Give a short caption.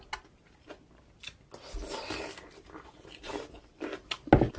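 Close-miked eating sounds: a metal ladle scraping the last rice and broth of pork-bone soup from an earthenware pot, with slurping and chewing in irregular bursts.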